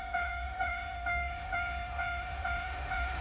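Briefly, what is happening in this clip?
Level-crossing alarm ringing as a container freight train hauled by an EF210 electric locomotive approaches.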